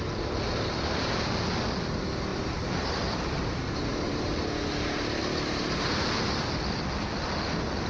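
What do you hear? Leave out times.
Go-kart engine running at speed, its note falling and rising as the kart brakes into corners and accelerates out, mixed with loud wind noise on the onboard microphone.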